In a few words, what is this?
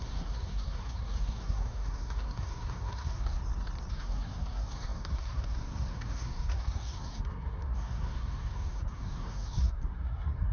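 spray can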